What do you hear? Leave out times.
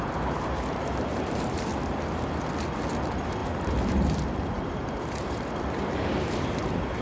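Steady road traffic noise from a multi-lane road.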